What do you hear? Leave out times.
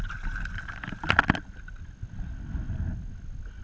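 Wind buffeting an action camera's microphone and water sloshing against a fishing kayak, with louder gusts and splashes coming and going while a snapper is played to the boat.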